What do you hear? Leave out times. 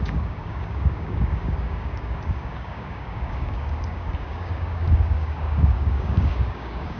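Wind buffeting the microphone, an uneven low rumble that comes and goes in gusts over the steady background noise of an open parking lot.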